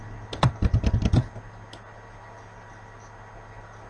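A quick run of computer keyboard keystrokes, about ten clicks within a second near the start, over a steady low hum.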